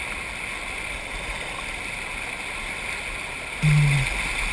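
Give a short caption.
Steady rush of whitewater as a kayak runs a river riffle.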